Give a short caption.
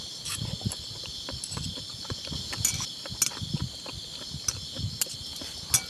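Insects chirping in a steady high-pitched chorus, with scattered light clicks and low knocks through it.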